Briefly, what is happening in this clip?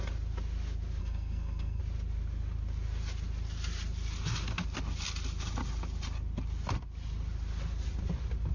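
Steady low rumble of a car's idling engine heard from inside the cabin.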